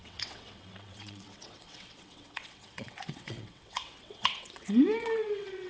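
A dog licking and chewing a strawberry, with scattered wet smacks and clicks. Near the end a drawn-out vocal tone rises and then slowly sinks.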